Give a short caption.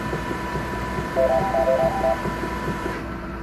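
Canon imageCLASS MF733Cdw colour laser printer clicking while it holds a print job.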